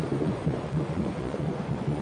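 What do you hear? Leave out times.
Flash-flood torrent of muddy water rushing down a paved street, a steady low rushing noise, with rain falling.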